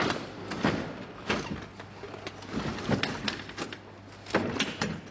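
Aluminium mortuary transfer stretcher being pushed into the back of a van: a run of metal clanks and rattles, about seven, as its released legs fold and it rolls onto the load floor.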